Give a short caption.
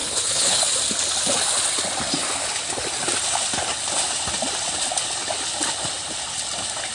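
Water and wet mud sloshing and splashing steadily as a pair of bullocks drag a wooden leveling board through a flooded paddy field, puddling it.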